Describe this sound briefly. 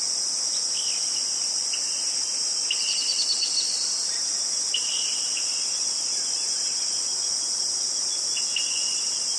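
Steady high-pitched chirring of insects, with a few short, faint chirps scattered through.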